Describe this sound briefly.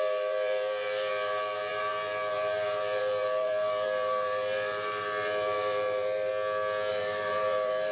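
Federal Signal Thunderbolt 1003 mechanical civil-defense siren sounding a steady alert tone as its horn rotates. The tone holds one pitch and swells louder each time the horn swings round to face the listener.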